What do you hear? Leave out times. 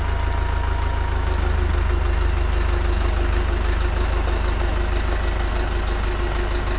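Compact tractor engine running steadily at idle.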